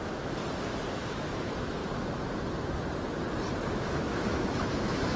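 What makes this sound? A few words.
ocean surf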